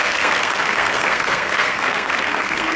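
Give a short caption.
Audience applauding.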